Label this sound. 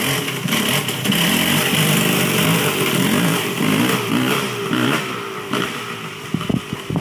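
dirt bike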